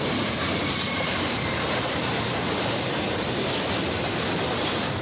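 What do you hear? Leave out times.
Norfolk Southern ES44DC locomotive's Nathan P5 five-chime horn sounding a short blast.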